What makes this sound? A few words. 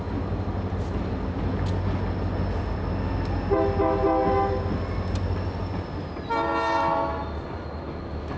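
freight train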